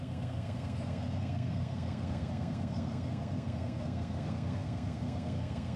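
A big engine idling steadily with a low, even rumble.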